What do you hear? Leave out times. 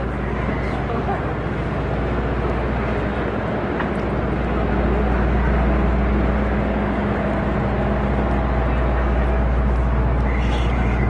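Busy city street ambience.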